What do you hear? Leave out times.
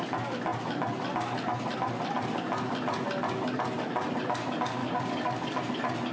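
1928 H.S.C.S K35 tractor engine running steadily with a fast, even beat.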